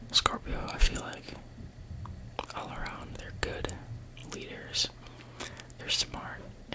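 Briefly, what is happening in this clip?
Close-miked whispering, with sharp mouth clicks between the words.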